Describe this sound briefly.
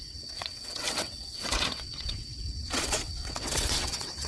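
Dry bamboo poles knocking and clattering at irregular moments as a bamboo fence is pulled apart and the poles are piled up, with rustling steps in grass.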